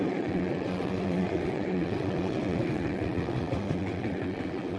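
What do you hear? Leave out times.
An EVB Siemens ER20 diesel-electric locomotive passing close by with a long freight train of loaded timber wagons.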